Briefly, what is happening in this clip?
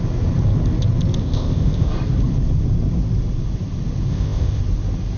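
Steady low road rumble of a car travelling at highway speed, heard from inside the cabin, with a few light clicks scattered through it.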